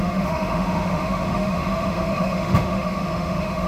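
A steady mechanical hum with several constant tones starts abruptly with a click and holds level, with one sharp click about three-quarters of the way through.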